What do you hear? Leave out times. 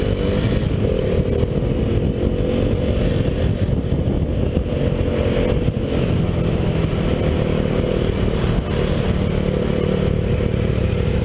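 KTM RC 390's single-cylinder engine running at low speed, its pitch rising and falling a little as the throttle eases on and off, under steady wind rush on the microphone.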